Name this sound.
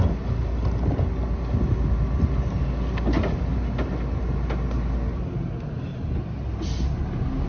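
garbage truck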